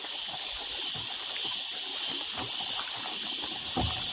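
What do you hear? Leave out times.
Steady high-pitched drone of cicadas in the shoreline bush, with water lapping at a kayak hull.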